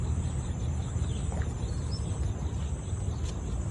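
Steady low rumble of open-air background noise, with a few faint clicks.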